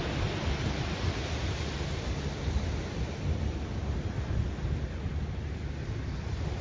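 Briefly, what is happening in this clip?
Ocean surf breaking and washing up a sandy beach, with wind rumbling on the microphone.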